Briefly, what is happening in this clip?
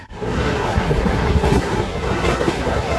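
Passenger train running at speed, heard on board: a steady rumble of wheels on the rails and coach rattle.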